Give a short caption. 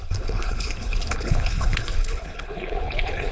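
Muffled underwater water noise picked up by a submerged camera.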